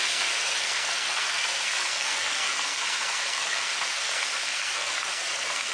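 Whole snapper frying in a deep pan of hot oil, a steady sizzle.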